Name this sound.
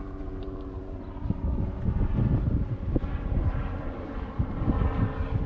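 engine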